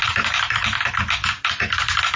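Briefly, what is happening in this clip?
Vortexseries VX5 Pro mechanical keyboard with stock KTT Sea Salt linear switches and holee-modded stabilizers being typed on quickly and steadily.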